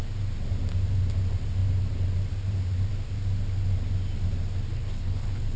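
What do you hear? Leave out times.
Boat's outboard motor running at idle, a steady low hum.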